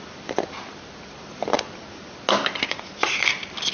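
Thin milk-chocolate shell of a Kinder Surprise egg being cracked open by hand: a few sharp snaps and crackles, the loudest about two and a half seconds in, then a quick cluster of small cracks as the shell comes apart around the plastic capsule.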